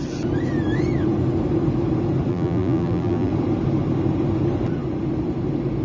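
Steady drone of a jet airliner's cabin in flight, a dense low rumble. A brief high, wavering sound rises and falls once near the start.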